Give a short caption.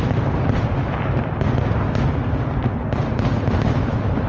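Fireworks display.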